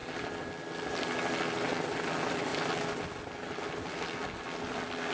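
Helicopter hovering overhead as it lifts a sling load of bagged material off the ground on a long line. Its rotor beats rapidly over steady engine tones, and the sound swells a second or so in as the load comes up.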